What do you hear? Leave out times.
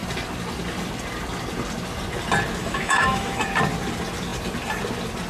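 Stainless-steel outboard motor mount tubes knocking against their brackets on a boat's stern rail as they are worked into place.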